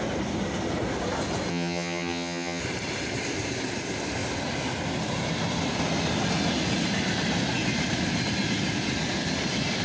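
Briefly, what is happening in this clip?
A long freight train hauled by a VL80T electric locomotive rolls past, with a steady rumble and clatter of its wagon wheels on the rails.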